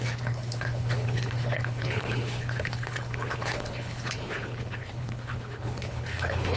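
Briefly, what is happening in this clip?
Two young dogs crunching and chewing dry kibble from a shared bowl: a continuous run of small crisp crunches and clicks, over a steady low hum.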